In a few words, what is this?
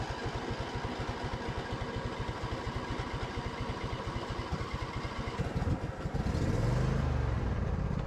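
tractor engine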